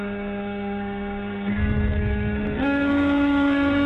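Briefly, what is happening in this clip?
Radio-controlled model airplane's motor and propeller, heard from the onboard camera. The pitch rises as the throttle opens, holds.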